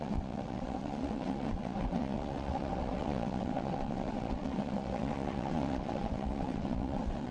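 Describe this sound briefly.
Tram running along its track, heard from inside the car: a steady rumble of steel wheels on rail with clatter.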